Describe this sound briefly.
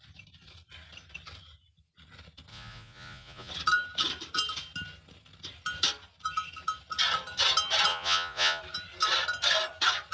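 Livestock neck bells jingling and clinking as the tethered animals shift about.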